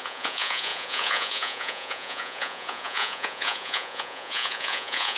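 Wrapper of a baseball card pack crinkling and crackling as it is torn open by hand, in quick irregular crackles that grow denser about four seconds in.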